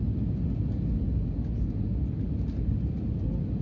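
Airbus A320neo cabin noise in flight on approach: a steady low rumble of engines and rushing air, heard from a passenger seat.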